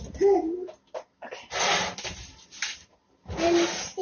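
A toddler's short high-pitched vocal sounds, one about half a second in and more near the end, with breathy, hissing noises between them.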